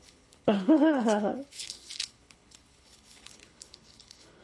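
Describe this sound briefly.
Plastic packaging and bubble wrap crinkling and rustling in faint, scattered bursts as small erasers are handled.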